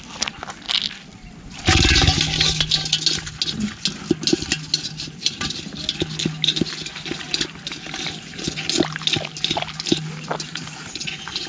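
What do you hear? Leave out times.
A hand splashing and stirring muddy, soapy water in a small hole in the ground.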